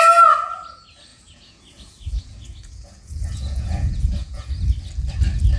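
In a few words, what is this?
animal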